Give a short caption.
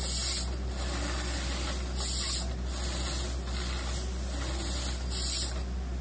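Diesel engine of a Komatsu tracked excavator working as a tree harvester, running steadily under load.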